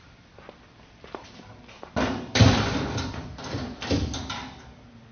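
A sheet-metal panel of a test-bench cart being handled: a sudden loud clatter a little before the middle, rattling on for about two and a half seconds, with a second knock about a second and a half after the first.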